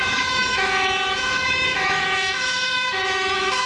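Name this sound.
siren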